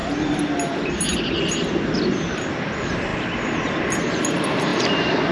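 Outdoor lakeside ambience: birds chirping and whistling now and then over a steady low rushing background.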